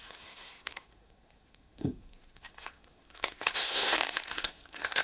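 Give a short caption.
Plastic shrink wrap being torn and peeled off a CD jewel case, with crinkling and tearing in two stretches.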